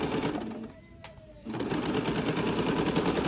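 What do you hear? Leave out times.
Singer Starlet sewing machine with a walking foot, stitching a quarter-inch seam through two layers of fleece.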